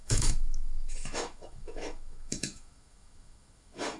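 Typing on a computer keyboard: a handful of separate keystrokes and clicks, spaced out and thinning toward the end.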